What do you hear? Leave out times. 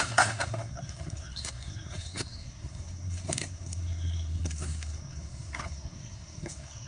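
Dry wooden sticks knocking and clattering against each other and a tree trunk as they are stood up one by one, sharp knocks at irregular intervals. Birds chirp briefly now and then over a steady high-pitched hum.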